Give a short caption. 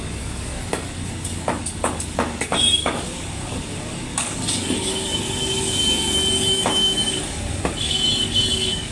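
Knife scraping and knocking against a whole fish and a wooden chopping block while the fish is scaled and cut, with irregular sharp taps, over busy market and street background noise.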